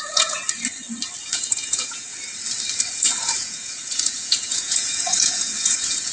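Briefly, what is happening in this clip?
Chopped onion starting to sizzle in oil on a flat iron tawa: faint crackling and spitting pops that grow louder as the oil heats.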